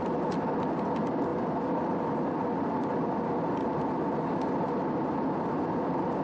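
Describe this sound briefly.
Cabin noise of an Airbus A320 jet airliner in flight: the engines and the airflow over the fuselage make a loud, steady drone with a few faint hums in it, heard from a window seat.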